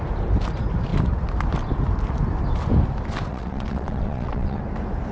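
Footsteps on a dry, leaf-littered dirt path: irregular crunching clicks, a few to several each second, over a steady low rumble.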